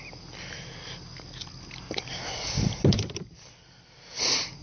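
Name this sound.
thump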